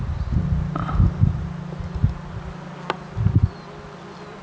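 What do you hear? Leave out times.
A flying insect buzzing close to the microphone, its low drone coming and going.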